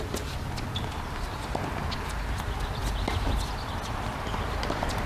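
Tennis rally on a hard court: scattered sharp pops of racket strikes and ball bounces, the loudest about one and a half and three seconds in, with the scuff of court shoes and a low rumble underneath.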